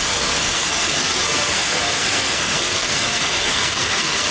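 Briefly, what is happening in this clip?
Steam escaping from a standing GWR Hall class 4-6-0 steam locomotive: a loud, steady hiss.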